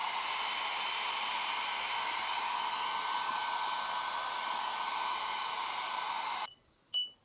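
Small handheld hair dryer blowing air onto freshly blackened steel bolts and washers to dry them: a steady rush of air with a faint whine. It switches off about six and a half seconds in, and a short clink follows.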